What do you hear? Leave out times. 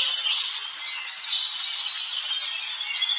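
Small birds chirping and trilling over faint outdoor hiss, all high-pitched with no low sound.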